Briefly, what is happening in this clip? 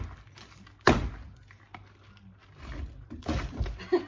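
Sledgehammer blows on a brick and block wall.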